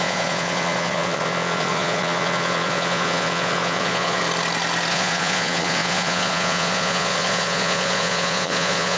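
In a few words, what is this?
backhoe engine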